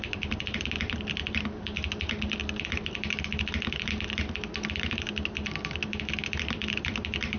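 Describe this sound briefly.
Continuous fast typing on a TGR x Monokei Tomo mechanical keyboard with lubed SP-STAR Meteor Purple switches, a polycarbonate plate and doubleshot ABS keycaps: a dense run of keystroke clacks.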